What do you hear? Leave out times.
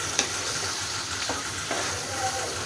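A pan of bottle gourd and radish sabzi sizzling steadily as it is stirred with a wooden spatula, with a few light knocks of the spatula against the pan.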